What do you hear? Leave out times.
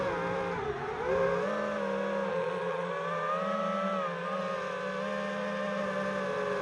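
Five-inch FPV quadcopter's brushless motors and propellers whining, the pitch rising and falling with the throttle through flips and rolls.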